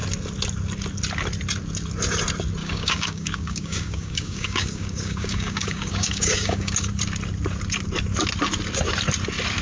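Close-up eating sounds from several people eating with their hands: chewing and lip-smacking with scattered small clicks and taps, over a low steady background rumble.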